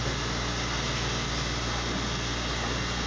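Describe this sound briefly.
Steady low machine hum with a droning undertone.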